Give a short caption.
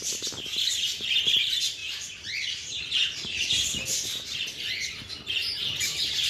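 Budgerigars chirping and chattering without a break, many high calls overlapping.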